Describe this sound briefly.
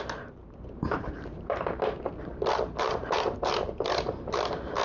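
Hand screwdriver driving screws into a particleboard panel.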